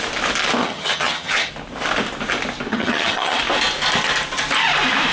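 Handling noise from a 4moms baby swing's fabric-covered seat and plastic frame being worked onto its base: irregular rustling with scattered clicks and knocks.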